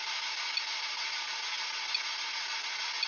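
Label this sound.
hiss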